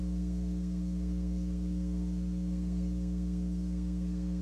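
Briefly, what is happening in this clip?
Steady electrical mains hum, a low buzzing tone with several overtones and nothing else: the kind of hum picked up on the audio line when a silent film is transferred to video.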